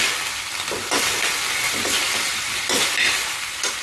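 Chicken in a thick chili sauce sizzling gently in a metal pan on a low flame while a metal spoon stirs it, scraping and clinking against the pan several times, the sharpest clink about three seconds in.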